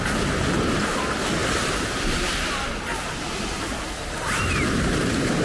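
Small sea waves breaking and washing up a coarse-sand shore, the surf swelling twice, about half a second in and again near the end.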